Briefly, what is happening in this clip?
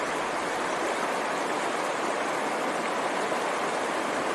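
Steady rush of flowing river water, an even hiss without pauses.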